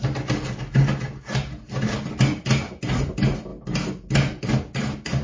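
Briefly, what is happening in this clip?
Small brass wire brush scrubbed by hand back and forth over a rusty steel scabbard part, taking off rust.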